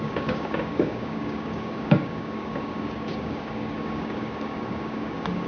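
A ladle stirring stew in a cast-iron Dutch oven: a few light clinks, then one sharper knock against the pot about two seconds in, over a steady background hum.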